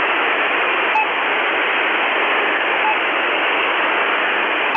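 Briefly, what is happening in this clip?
Shortwave radio in upper sideband receiving the "New Pip" signal on 6218 kHz.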